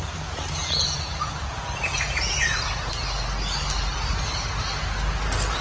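Outdoor ambience: a steady low rumble with a few birds chirping briefly, mostly between a half and two and a half seconds in.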